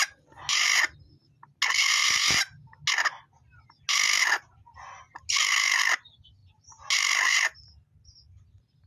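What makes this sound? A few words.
chicken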